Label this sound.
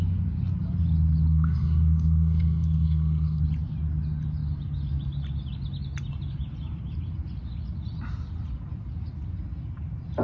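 vehicle engine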